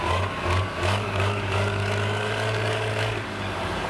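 John Deere pulling tractor's turbocharged diesel engine running at low speed at the end of a pull. A steady low drone carries a faint whine that rises slowly in pitch.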